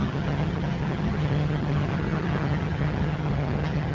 Xingzhu St., East Dist., Hsinchu City - Train traveling through
Traffic sound, Train traveling through, Construction sound
Zoom H2n MS+XY